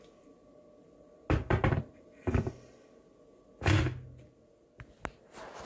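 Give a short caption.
A series of knocks and thumps in a small room.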